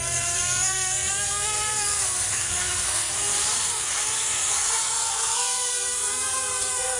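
Quad racer drone's electric motors and propellers running with a loud, steady multi-toned whine, the pitches wavering around the middle.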